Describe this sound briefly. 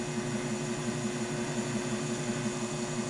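Taig lathe running steadily while its ball turning tool cuts a small stainless steel ball.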